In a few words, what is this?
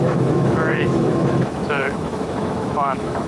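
wind noise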